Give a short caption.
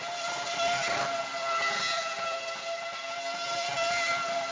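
Red Bull Formula One car's engine revving hard during a smoky burnout, rear tyres spinning on the tarmac.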